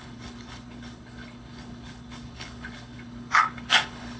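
Handling of a plastic body-spray bottle: two sharp clicks about half a second apart near the end, over the faint steady hum of a ceiling fan.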